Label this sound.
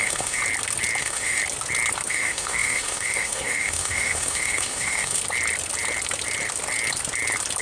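mole cricket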